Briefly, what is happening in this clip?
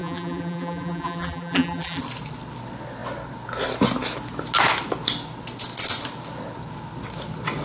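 Boiled blue crab legs and claws being cracked and picked apart by hand: scattered sharp cracks, snaps and crunches of shell, with a few short sucking and chewing sounds as meat is eaten from them.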